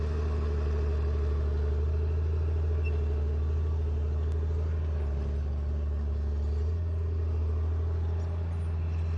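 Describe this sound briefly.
Crawler bulldozer's diesel engine running steadily under load while the machine clears ground, its pitch rising and falling slightly as the load changes.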